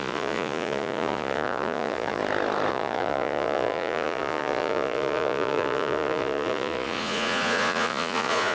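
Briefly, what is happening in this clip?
Engines of vintage racing sidecar outfits and a three-wheeler cyclecar running hard through a corner, loud and continuous, their pitch rising and falling with throttle and gear changes as they pass.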